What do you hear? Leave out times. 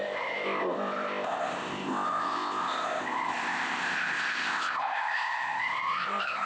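BMW M3's straight-six engine revving hard and falling back again and again as the car is thrown sideways through a slalom. Its tyres squeal and skid while spinning.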